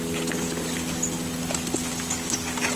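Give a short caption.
Hoofbeats of a horse cantering on the sand footing of a riding arena, heard as scattered soft thuds, over a steady low hum.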